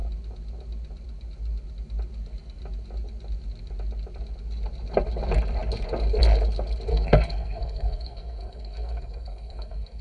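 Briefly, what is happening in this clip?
Electric mobility scooter towing a trimaran on its trolley up a slipway: a steady high motor whine over a low rolling rumble and small rattles.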